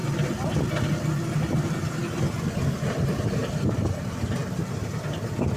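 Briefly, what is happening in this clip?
A motorized tricycle's engine runs with road noise while riding along a town street, heard from inside the sidecar.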